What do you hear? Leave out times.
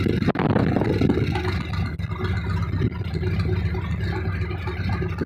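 Cessna Skymaster's piston engines running at low power, a steady drone as the plane taxis along the runway.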